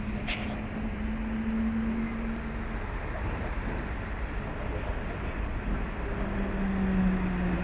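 City street traffic rumble, with a historic tram approaching on its rails in the second half: a low hum that grows stronger and a higher tone that slowly drops in pitch.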